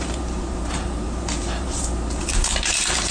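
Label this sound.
card pack wrapper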